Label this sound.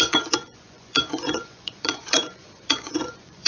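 spoon and bowl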